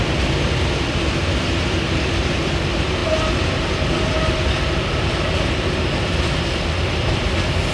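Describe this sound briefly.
Electric-hauled freight train rolling past: a steady rumble of wagon wheels on the rails with a faint steady hum.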